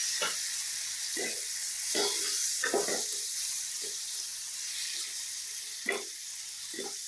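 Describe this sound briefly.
Chopped tomatoes frying in hot oil and masala in a kadai.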